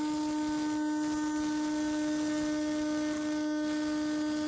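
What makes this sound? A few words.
CNC router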